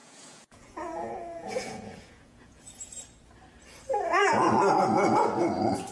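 Dog whining in wavering, high-pitched cries. There is a short spell about half a second in, then a louder stretch of about two seconds from about three and a half seconds in.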